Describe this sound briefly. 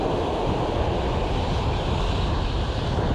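Wind rushing over the microphone, mixed with the steady wash of waves breaking on the beach.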